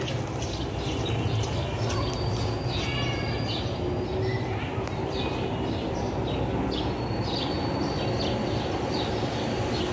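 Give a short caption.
Several birds chirping in the trees, many short high calls scattered all through, some drawn out into brief whistled notes, over a steady low rumble of background noise.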